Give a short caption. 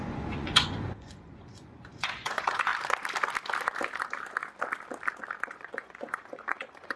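A small crowd clapping.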